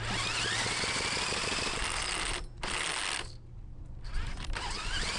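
Cordless drill spinning a Jerry Howell V-twin model petrol engine over by its flywheel nut: a whine that rises as the drill speeds up, cutting out briefly twice around two and a half and three and a half seconds in, then spinning up again. The engine is being cranked but does not fire.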